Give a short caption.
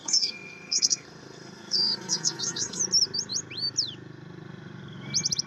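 Buxtoni white-eye (pleci) singing.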